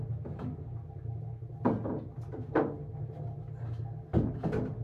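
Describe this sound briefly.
About five scattered knocks and clunks of basins and washing things being handled on wooden benches in a small wooden bath-house, over a steady low hum.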